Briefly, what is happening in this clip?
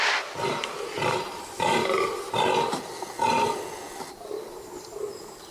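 Fallow deer buck groaning in the rut.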